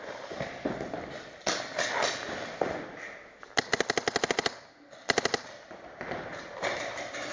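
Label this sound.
paintball marker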